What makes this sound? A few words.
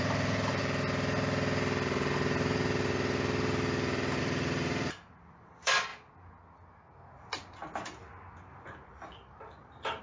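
motor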